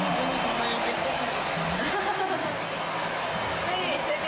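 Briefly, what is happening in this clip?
Steady, loud rushing of blown air, with faint voices beneath.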